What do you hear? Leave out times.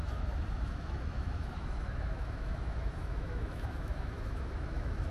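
Steady outdoor ambience: a constant low rumble with a fainter hiss above it and no distinct events.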